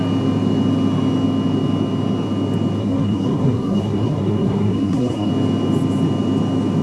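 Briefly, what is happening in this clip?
Inside the cabin of a CRJ-700 climbing out after takeoff: the steady roar of its rear-mounted General Electric CF34 turbofans and rushing air, with a low hum and a thin high whine held steady through it.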